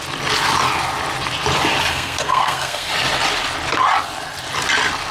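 A metal ladle stirring and scraping soaked rice through chicken masala in an aluminium pressure cooker, with the masala sizzling over the heat. The ladle gives louder scrapes every second or so, and one sharp clink against the pot.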